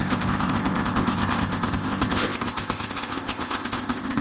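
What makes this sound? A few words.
snowmobile engine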